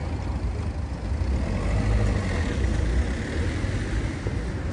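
Small hatchback's engine running as the car creeps through a car park at low speed: a steady low rumble.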